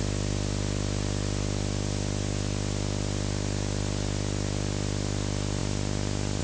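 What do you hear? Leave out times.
Steady low electrical hum with many evenly spaced overtones under a constant hiss, the background noise of an old tape transfer; no other sound.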